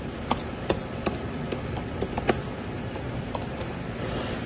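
Light tapping of typing on a tablet's touchscreen keyboard: about a dozen quick, irregularly spaced clicks that stop about three and a half seconds in.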